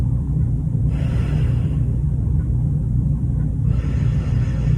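A woman breathing audibly in a deliberate paradoxical (chest) breathing pattern, with the shoulders rising on the inhale rather than the belly expanding. There are two soft breaths, each about a second long: one about a second in and an inhale near the end. A steady low hum runs underneath.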